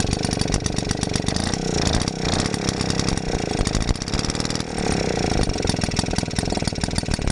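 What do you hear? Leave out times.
JAP Model 0 stationary engine running well, with a steady, rapid firing beat.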